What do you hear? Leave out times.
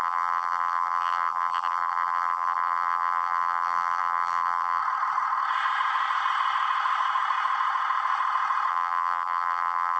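Steady idling hum from a standing Chiltern diesel multiple-unit model, played by its sound decoder through a small speaker that gives it no bass, with a few faint clicks. A brighter hiss joins late on.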